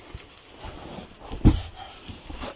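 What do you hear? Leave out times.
Scattered light knocks and rubbing of plywood boards being handled in a camper van's bed base, with no steady sound between them.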